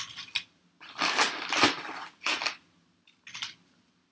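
Kettle-cooked barbecue potato chips being taken from their bag by hand and dropped onto a plate: several short bursts of rustling and crackling, the longest lasting about a second.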